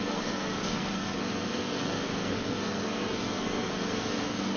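Steady hum and whir of fan-driven kitchen machinery, with a constant low drone under an even hiss.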